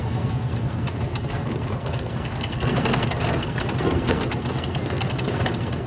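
Buggy engine running with a steady low drone while driving, with many small rattles and knocks over it.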